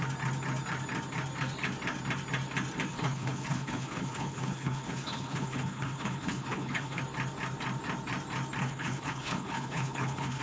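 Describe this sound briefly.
Industrial dicing machine cutting dried prunes into cubes: a fast, even mechanical clatter from the cutter over a steady motor hum.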